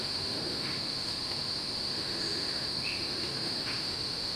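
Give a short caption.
Steady high-pitched insect chorus droning without a break.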